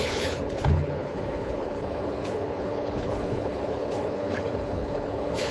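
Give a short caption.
Forestry harvester working: its engine and hydraulics run steadily while the harvester head grips, feeds and saws conifer stems.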